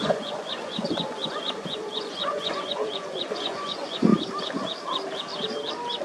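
Birds chirping, one repeating a short high chirp about four times a second over scattered lower calls. A single low thump comes about three and a half seconds in.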